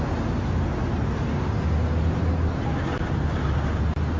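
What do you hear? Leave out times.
Steady highway traffic noise with a low, continuous engine hum from heavy vehicles running close by.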